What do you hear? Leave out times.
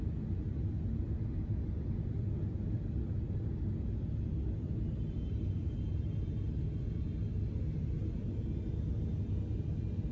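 Steady cabin rumble of a Boeing 777-300ER on approach, with its General Electric GE90-115B turbofan running and airflow rushing past the fuselage, heard from a window seat near the engine.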